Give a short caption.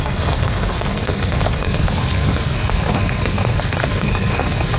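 Rain falling on garden plants: a steady hiss with many sharp drop ticks.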